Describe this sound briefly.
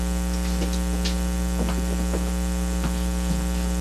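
Steady electrical mains hum.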